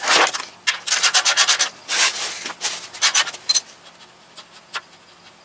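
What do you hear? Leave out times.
Hands working parts onto a scooter frame.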